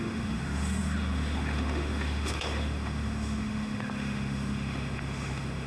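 Polaris Sportsman 700 ATV engine idling steadily. A short falling voice-like call comes right at the start, and a single sharp click about two and a half seconds in.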